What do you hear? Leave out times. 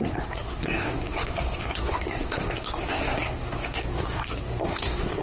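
Close-up mouth sounds of biting and chewing a nori-wrapped sushi burrito, with wet chewing and many small crunchy crackles right through, over a faint steady low hum.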